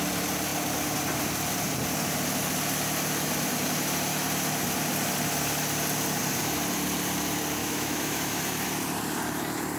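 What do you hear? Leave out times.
Tractor engine running steadily while it drives a threshing machine.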